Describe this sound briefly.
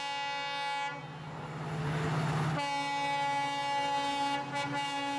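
WDP4D diesel locomotive sounding its horn in three blasts as it approaches at speed, the third blast the longest.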